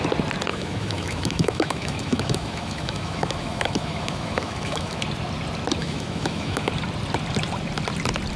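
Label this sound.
flowing water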